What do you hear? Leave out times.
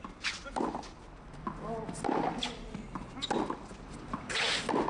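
Tennis rally on a clay court.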